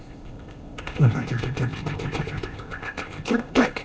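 Computer keyboard keys tapped in a fast, even run of clicks from about a second in, deleting text in a terminal editor, then two louder keystrokes near the end.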